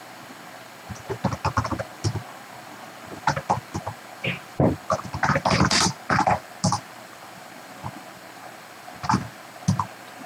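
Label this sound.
keyboard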